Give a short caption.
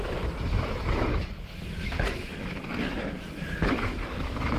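Downhill mountain bike riding a dirt trail at speed: steady wind rumble on the microphone and tyre noise, with the bike clattering over bumps again and again.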